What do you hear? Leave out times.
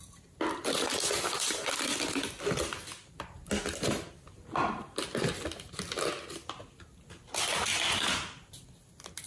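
Small plastic containers of slime and clay being handled and opened by hand.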